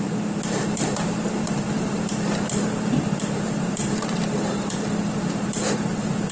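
A dozen or so light, sharp clicks at irregular spacing from working a computer's mouse and keys, over a faint steady hum.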